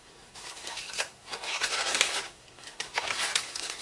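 Crinkly tea packaging rustled and crumpled by hand in three short bursts as tea packets are taken out of the box.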